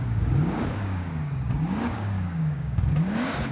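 2014 Bentley coupe's engine being revved while parked: three quick blips of the throttle, each rising in pitch and falling back to idle, peaking near the start, about one and a half seconds in and near the end.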